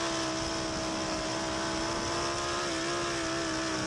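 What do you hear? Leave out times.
Winged dirt sprint car's V8 engine running hard at racing speed, heard from the cockpit.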